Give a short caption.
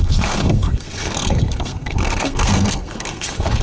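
Wind buffeting the microphone over water sloshing against a small boat's hull, an uneven low rumble that swells and fades, with scattered sharp clicks and knocks.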